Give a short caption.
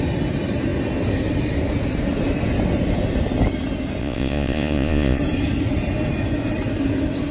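Double-stack intermodal container well cars rolling past close by: a steady rumble of steel wheels on rail, with a faint wheel squeal held over it.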